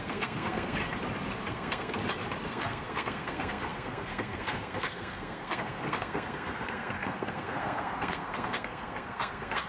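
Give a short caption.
East Broad Top narrow-gauge passenger cars rolling past, a steady rumble of steel wheels on rail with many sharp clicks and clatters from the wheels crossing rail joints.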